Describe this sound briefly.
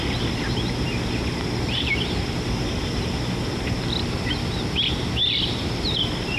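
Bush soundscape: many short bird chirps and whistles over a steady high insect buzz.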